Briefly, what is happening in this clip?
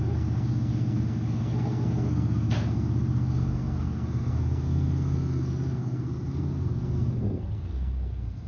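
Rock-crawler engines running under load as the vehicles climb a steep slickrock face, the engine note rising and falling with the throttle.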